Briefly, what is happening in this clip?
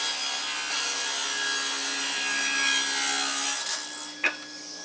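Table saw ripping two thin oak strips.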